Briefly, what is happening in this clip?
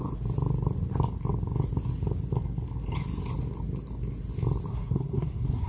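Domestic cat purring steadily while being stroked, with small wet clicks and smacks of it licking and eating paté wet food from a bowl.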